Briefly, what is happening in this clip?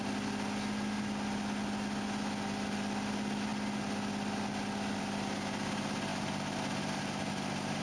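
2002 Ford Ranger's 4.0 L SOHC V6 running at the tailpipe while it burns off a Sea Foam treatment.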